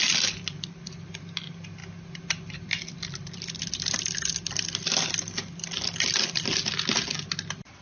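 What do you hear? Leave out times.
Snap-off utility knife blade cutting into a bar of translucent soap: a series of sharp, crisp cracks as the blade scores and breaks through the soap.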